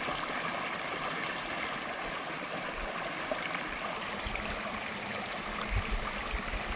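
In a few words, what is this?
stream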